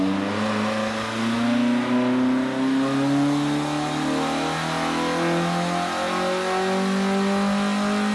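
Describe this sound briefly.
Millington Diamond 2.5-litre four-cylinder race engine in a Ford Escort Mk2 running at full load on a chassis dyno during ECU mapping.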